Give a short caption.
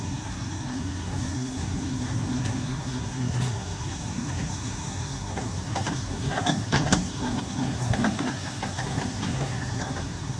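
JCB 3DX backhoe loader's diesel engine running steadily while the backhoe digs.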